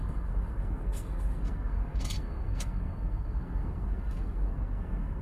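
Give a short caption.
Steady low rumble of a car running, heard from inside the cabin, with several sharp camera shutter clicks spread through it, some coming in quick pairs.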